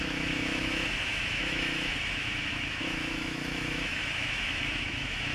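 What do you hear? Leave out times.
Dirt bike engine running at riding speed.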